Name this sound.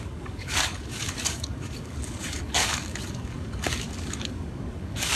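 footsteps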